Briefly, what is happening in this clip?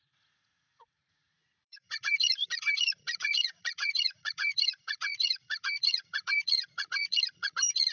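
Grey francolin calling.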